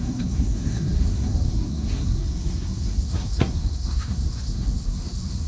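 Outdoor background: insects buzzing steadily under a low rumble, with a sharp click at the start and another about three seconds in.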